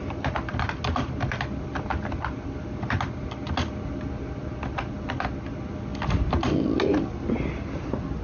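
Uneven keystrokes on a computer keyboard, sharp clicks a few a second with pauses, then a brief rustle of movement near the end.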